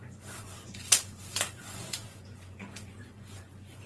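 Fresh willow stems being bent and woven around a wreath hoop: a few sharp light clicks and soft rustles of the rods rubbing, the loudest click about a second in.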